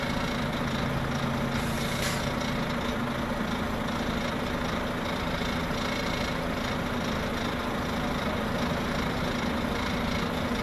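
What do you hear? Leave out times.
Heavy-haul transporter's diesel engine running steadily at low revs, a constant low hum.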